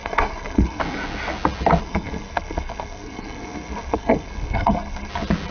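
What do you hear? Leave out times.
Irregular plastic clicks, snaps and knocks from hands unclipping the trim and button pieces of a Mercedes W212 steering wheel.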